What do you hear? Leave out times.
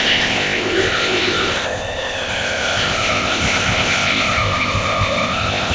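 Pneumatic die grinder running continuously as it grinds holes in a steel bracket out into slots, a high whine that wavers in pitch as it is pressed into the metal.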